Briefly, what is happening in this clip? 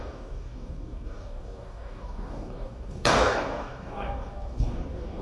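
Sharp cracks of a cricket ball striking bat and pitch, echoing in an indoor net hall.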